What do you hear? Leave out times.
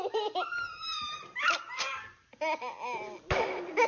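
Young child laughing heartily in repeated bursts of giggles and belly laughs.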